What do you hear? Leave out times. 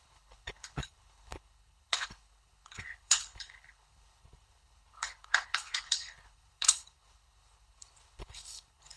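A spoon mixing mayonnaise into a bowl of chopped chicken, pineapple and vegetables: irregular wet squishes and sharp clicks of the spoon against the bowl.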